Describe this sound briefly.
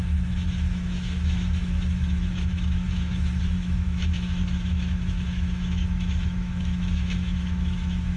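Boat's outboard motor running at a steady cruising speed while the boat is underway, a constant hum over a rumbling low end that does not change in pitch.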